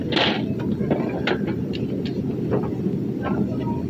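Canned goods knocking together as a tray of cans is set into a shopping cart full of cans: one sharp clatter about half a second in, then a few lighter clicks and knocks over a steady low background rumble.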